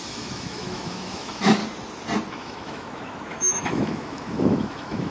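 Small 0-6-0 saddle-tank steam locomotive moving off slowly. A hiss dies away in the first second, then four slow, unevenly spaced exhaust chuffs follow, starting about one and a half seconds in.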